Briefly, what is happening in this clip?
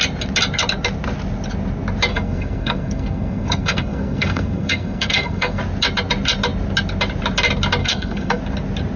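Hand tools on exhaust clamp bolts: a ratchet and a box-end wrench clicking and clinking against metal in irregular clusters as the bolts are worked loose.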